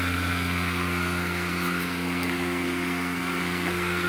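Airblown inflatable's built-in blower fan running steadily: an even hum with a faint rush of air.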